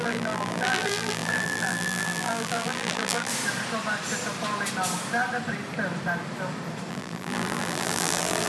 Dolazni peron, autobuska stanica, (Arrival bus station) Belgrade